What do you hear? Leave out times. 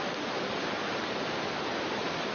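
Whole frogs deep-frying in a wok of hot oil: a steady sizzle with a few faint pops.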